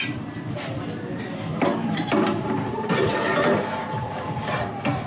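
A metal spatula knocking and clinking on a large aluminium kadai and its lid: a few sharp knocks with a short metallic ring, bunched about one and a half to three and a half seconds in.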